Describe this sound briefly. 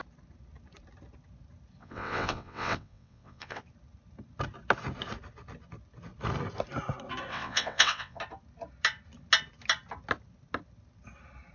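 A screwdriver clicking, tapping and scraping against a car's metal grille-mounting bracket and plastic trim while a grille screw is worked in at an awkward angle. It makes irregular sharp ticks throughout.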